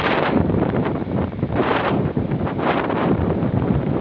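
Wind rushing over a phone's microphone from a moving vehicle, over a steady bed of road and traffic noise. The rush swells at the start, about two seconds in and again about three seconds in.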